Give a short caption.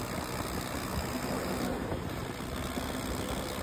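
Diesel tractor engine running hard at high revs, loud and steady.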